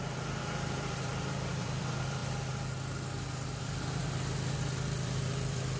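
A John Deere X310 garden tractor's engine runs steadily under load, driving a 44-inch snowthrower that is throwing snow out of its chute. It makes an even, unbroken hum.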